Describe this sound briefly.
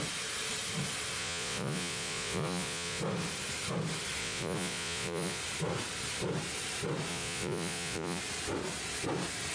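A GWR tender steam locomotive starting away with a train of coaches.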